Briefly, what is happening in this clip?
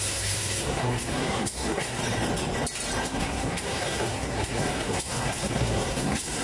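Bolt-making machinery in a fastener factory running, with a dense, continuous clatter of rapid metallic knocks.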